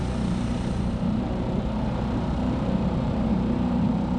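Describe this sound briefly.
Small outboard motor on an inflatable boat running steadily under way, a constant engine drone.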